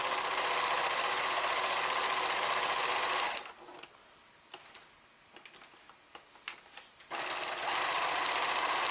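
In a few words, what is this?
sewing machine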